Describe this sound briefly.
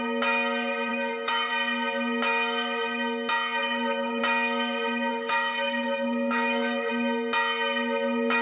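Large bronze church bell swung by hand on a rope.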